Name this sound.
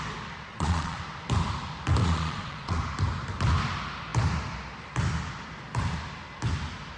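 basketball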